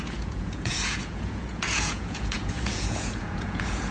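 A metal fork cutting through an omelette and scraping on a disposable plate: a few short rasping scrapes.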